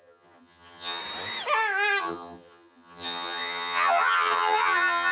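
A handheld cordless vacuum's motor runs in two short bursts, about a second in and again from about three seconds in, winding down in a falling whine after the first, while a Shiba Inu gives wavering high whines and growls at it, snapping at the nozzle.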